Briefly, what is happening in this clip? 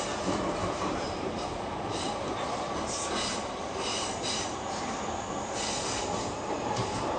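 Stockholm metro (tunnelbana) train running through a tunnel, heard from inside the car.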